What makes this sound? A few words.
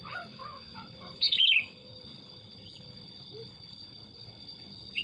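bulbul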